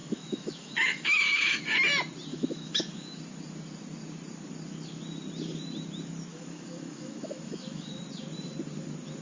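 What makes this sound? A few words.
rooster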